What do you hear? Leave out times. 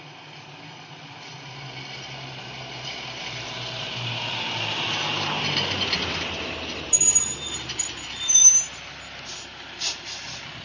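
Rear-loader garbage truck approaching, its diesel engine growing louder.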